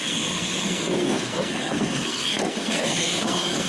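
Radio-controlled monster trucks driving across a concrete floor, their motors and gears giving a steady high whine over tyre and chassis clatter, with a sharp knock about two and a half seconds in.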